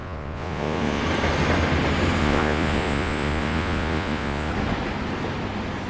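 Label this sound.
steam locomotive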